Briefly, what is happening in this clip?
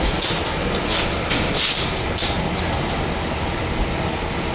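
Border Collie puppies chewing raw chicken necks and drumsticks.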